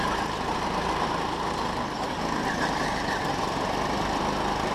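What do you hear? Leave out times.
Go-kart running at racing speed around the track, its engine and road noise heard from the kart's onboard camera, a steady unbroken drone.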